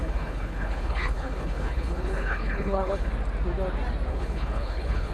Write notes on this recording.
Walking through the site in protest, People cheering, Nearby streets are packed with all the people participating in the protest, The number of people participating in protests over Half a million, Binaural recordings, Sony PCM D100 + Soundman OKM II